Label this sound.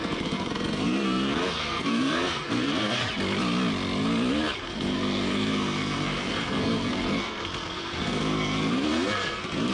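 dirt bike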